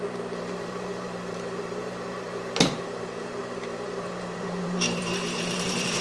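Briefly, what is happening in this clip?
Juki industrial sewing machine.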